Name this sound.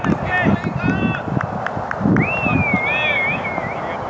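voices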